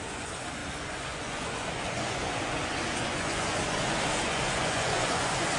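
Model train running on its layout track: a steady running noise that slowly grows louder.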